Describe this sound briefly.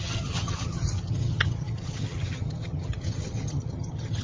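Thin plastic dog-waste bag crinkling as it is pulled from a handheld dispenser and unrolled, with a few light clicks from the leash and dispenser, over a steady low hum.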